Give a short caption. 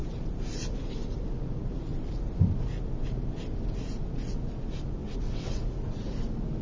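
Cloth and rubber-gloved hands rubbing oil finish onto a sample made of glued playing cards: short, faint scratchy wiping strokes.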